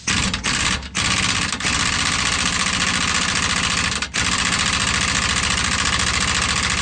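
Pneumatic impact wrench, driving an 18 mm chrome socket, hammering on the rusted nut of a truck's lower shock mount. It starts with a couple of short runs, then hammers steadily with one brief break before stopping near the end.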